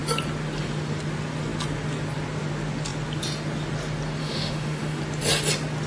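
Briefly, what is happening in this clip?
Chopsticks clicking and scraping against a plate and bowl while braised fish is picked apart and eaten, with mouth sounds of eating.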